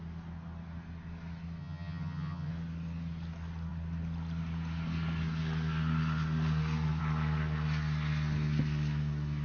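A small engine running steadily in an even drone, getting louder about halfway through.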